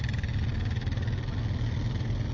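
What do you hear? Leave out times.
Quad bike engine running steadily, a continuous low hum.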